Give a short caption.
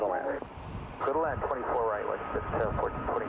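Twin turbofan engines of an Embraer regional jet spooling up for its takeoff roll.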